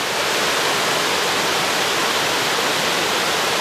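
Rushing floodwater: a steady, even hiss of water streaming down a bank into a channel.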